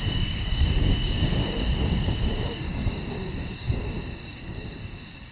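A night chorus of crickets: steady high trilling with a fast pulse, over a low rumble. It fades out over the last couple of seconds.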